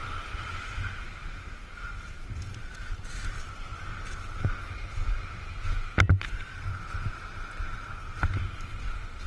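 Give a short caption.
Wind buffeting an action-camera microphone with a steady low rumble. A few sharp clicks are scattered through it.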